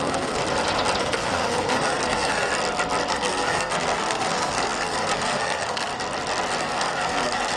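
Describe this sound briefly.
Truck-mounted manure spreader running empty, its chain-driven rear beaters turning with a steady mechanical clatter and rattle over the truck's running engine.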